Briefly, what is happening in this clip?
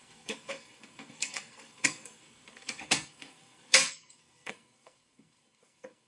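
Hand pop-rivet gun clicking and snapping as its handles are squeezed repeatedly, setting 4 mm pop rivets into steel trunking. The clicks come irregularly.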